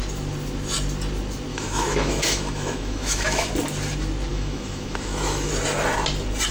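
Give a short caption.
Kitchen knife slicing a soft steamed rice cake in a metal pan: light, irregular scrapes and clicks as the blade draws through the cake and touches the pan, over a steady low hum.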